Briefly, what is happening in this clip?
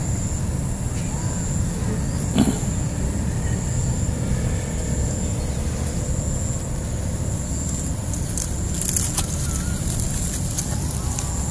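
Insects trilling steadily at a high pitch over a low rumble on the microphone.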